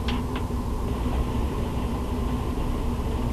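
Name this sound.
machine hum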